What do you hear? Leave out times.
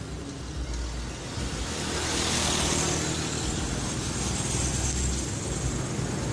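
Road traffic going past.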